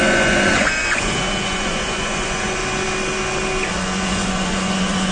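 Creality CR-100 mini 3D printer's stepper motors running as a print starts, a steady whine held at a few set pitches that jumps abruptly to new pitches about a second in and again near four seconds.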